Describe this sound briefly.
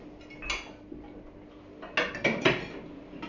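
Forks and spoons clinking against plates as a table of people eat: scattered separate clinks.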